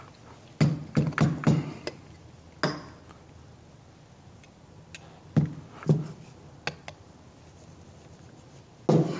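Metal clicks and taps of an espresso portafilter being handled and tapped to settle the fresh grounds, then tamped, with a quick run of about five taps early and a single loud knock near the end.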